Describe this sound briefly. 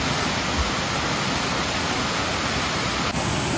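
Steady rush of water from a small waterfall and a mountain stream cascading over rocks.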